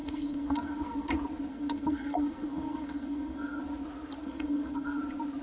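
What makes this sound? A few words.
water splashing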